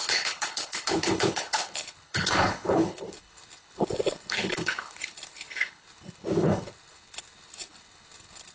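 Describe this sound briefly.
Kitchen handling sounds: eggs cracked on the rim of a plastic mixing bowl and plastic cups and containers set down on a stone countertop, heard as scattered clicks and knocks.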